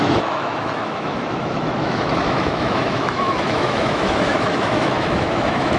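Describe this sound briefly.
Wooden roller coaster train running over its track, a loud continuous rumble of wheels on the wooden structure. Its level and tone change abruptly several times.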